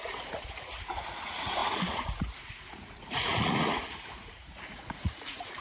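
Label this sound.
waves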